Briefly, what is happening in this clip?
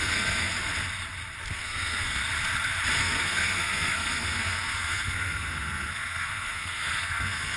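Steady rushing wind noise on the microphone over a low rumble during a kite-ski run in storm-strength wind, easing briefly a few times.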